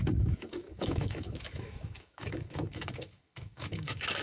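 Knocks, taps and rattles of a small freshly caught palometa being unhooked and flapping against the boat's hull, with heavier low thumps near the start and a louder rattling patch about four seconds in.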